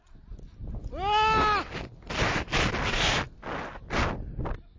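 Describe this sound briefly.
Wind rushing over a head-mounted action camera's microphone during a rope jump from a chimney.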